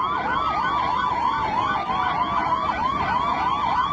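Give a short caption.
Several emergency-vehicle sirens sounding at once.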